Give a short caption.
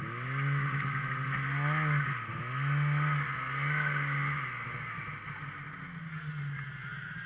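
Snowmobile engine revving up and down as the sled is ridden over snow.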